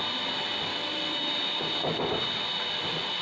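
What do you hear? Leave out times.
Metal cake tin handled at a deck oven.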